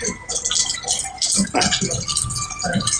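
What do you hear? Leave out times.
Rainwater dripping and splashing near a roof overhang: many irregular sharp drips over faint rain hiss.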